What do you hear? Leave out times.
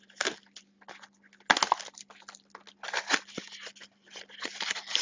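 Trading card boxes and packs being opened and handled by hand: irregular tearing and crinkling of wrapper, with clicks and scrapes of cardboard and plastic cases.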